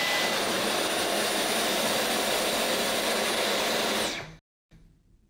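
Dyson V12s Detect Slim cordless stick vacuum running with its mini motorised tool: a steady rush of air with a thin high motor whine, which cuts off about four seconds in.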